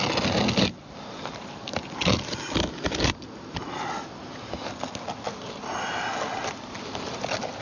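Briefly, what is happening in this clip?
A utility knife scraping through asphalt roofing shingles as they are cut along the line of a closed valley, in rough strokes.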